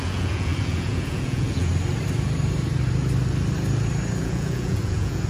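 Road traffic: a steady low rumble of car engines and tyres.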